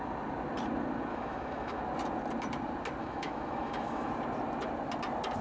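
A steady engine-like drone with a run of small, sharp clicks and knocks from about one and a half seconds in, as a dial spring scale and weigh sling are handled to weigh a carp.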